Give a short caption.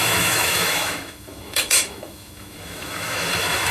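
Model Class 29 diesel locomotive running over a bulged 00 gauge test track, a faint steady whirr of its motor and wheels.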